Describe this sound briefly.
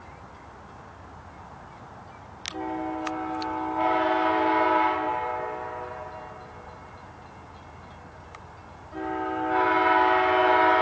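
Train horn sounding a chord in four blasts, long, long, short, long: the standard warning signal for a road crossing. Each long blast is louder than the one before, the last the loudest, as the train approaches.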